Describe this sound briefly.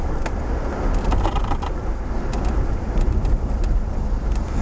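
1983 Buick LeSabre driving on city streets, heard from inside the cabin: a steady low engine and road rumble, with the engine pitch rising and falling a little as the car speeds up and slows.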